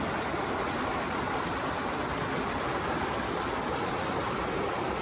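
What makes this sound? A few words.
flowing water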